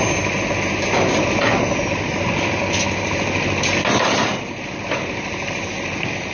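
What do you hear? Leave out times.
Steel reinforcing rods (rebar) clanking against each other and the formwork now and then as they are handled and laid out for a roof slab.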